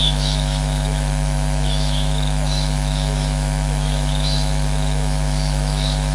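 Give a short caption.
Steady electrical mains hum on the camera's audio.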